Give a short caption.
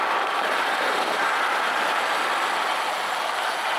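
Steady rush of wind over a helmet-mounted camera, with tyre noise, from a road bike descending at speed.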